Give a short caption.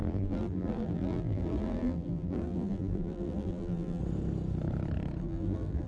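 Yamaha Raptor 700R sport quad's single-cylinder engine running hard at riding speed, its pitch rising and falling again and again as the throttle is worked, heard close up from the rider's seat.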